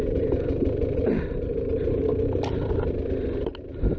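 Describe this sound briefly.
Dirt bike engine running steadily on a rough trail section, with sharp knocks now and then.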